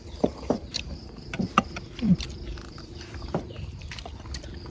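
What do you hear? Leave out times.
Eating sounds: utensils clicking and tapping against bowls in scattered, irregular strokes, with chewing between them.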